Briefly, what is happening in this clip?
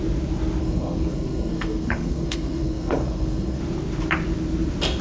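Sharp clicks of billiard balls in play on a keglebillard table.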